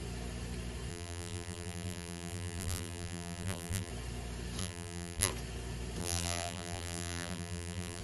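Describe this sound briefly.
Steady low hum from a running motor or appliance.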